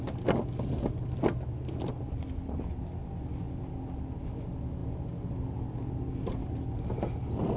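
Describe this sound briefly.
A motor's steady low drone, with a few sharp clinks of steel anchor chain links knocking together as the chain is handled on the wooden deck.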